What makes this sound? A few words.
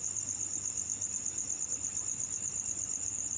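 insect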